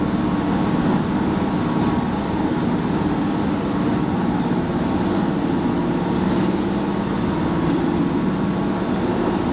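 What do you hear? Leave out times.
Keihan 9000 series eight-car electric train running slowly into a station platform, a steady running noise of wheels and motors.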